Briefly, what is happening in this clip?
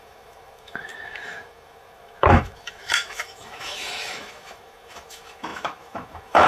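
Scattered handling knocks and clicks, with a brief rub of plastic, as a model diesel locomotive is set down on a wooden tabletop and its hard black plastic transport base is handled.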